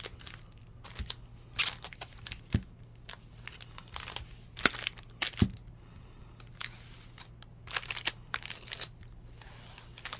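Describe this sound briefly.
Foil wrappers of Topps Series 2 baseball jumbo packs crinkling in irregular spurts as they are handled and numbered with a felt-tip marker, with three light knocks on the table.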